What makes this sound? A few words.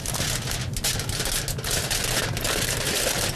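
aluminum foil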